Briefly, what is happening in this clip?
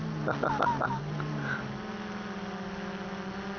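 Quadcopter motors and propellers buzzing in flight.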